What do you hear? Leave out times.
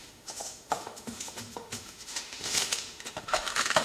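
Kitchen utensils and dishes clinking and scraping for a long stretch, with many sharp knocks.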